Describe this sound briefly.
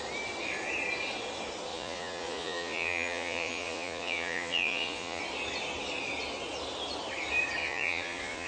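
Nature ambience: many birds chirping and calling on and off over a steady background hiss.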